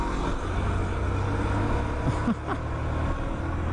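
Yamaha R15 v2's single-cylinder engine running while the bike is ridden, a steady low drone that strengthens about a second in, over road and wind noise.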